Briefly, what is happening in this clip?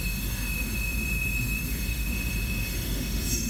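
Freight train cars, boxcars and covered hoppers, rolling past on the rails with a steady low rumble and a thin, steady high-pitched wheel squeal.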